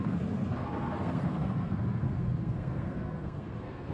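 Wooden roller coaster train running along RMC Topper Track: a loud low rumble that fades near the end.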